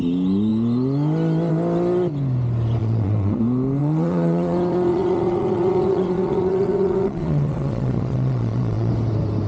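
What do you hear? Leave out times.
Can-Am Maverick X3's turbocharged three-cylinder engine being driven hard, its revs climbing and falling back over and over as the throttle goes on and off between corners.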